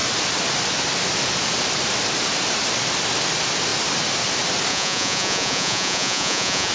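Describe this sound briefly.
Steady rush of falling water from a waterfall: an even hiss with no breaks or changes.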